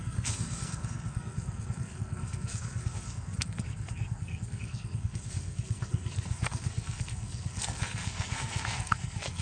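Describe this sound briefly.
A small engine running steadily with a low, fast pulse, under scattered clicks and rustles from hands sorting small fish in a plastic basket.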